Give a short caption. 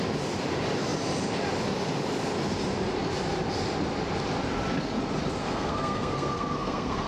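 An R62A subway car of the New York 1 train running at speed in express service, heard from inside the car: the steady rumble of wheels on rails with a few rail-joint clicks.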